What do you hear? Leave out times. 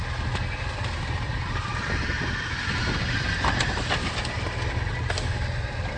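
Polaris RZR side-by-side's engine running steadily under way, heard from on board, with a few short knocks from the chassis.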